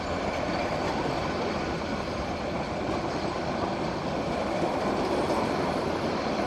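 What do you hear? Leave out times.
Metre-gauge PT INKA-built passenger coaches of an express train passing at speed alongside a platform: a steady rush of wheels on rail and running gear.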